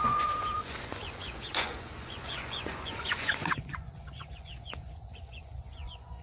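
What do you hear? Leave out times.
Young chickens clucking and giving short high peeps as they come out of their run.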